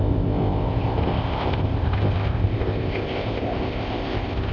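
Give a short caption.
Honda ST1300's 1261 cc V4 through Staintune aftermarket mufflers under way.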